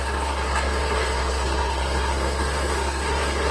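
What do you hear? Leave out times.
Mini bulldozer's engine running steadily, with a high squeal carried over the low engine hum.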